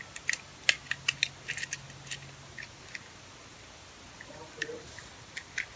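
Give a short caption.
Plastic Rubik's cube being turned by hand: sharp clicks and clacks as the layers snap round.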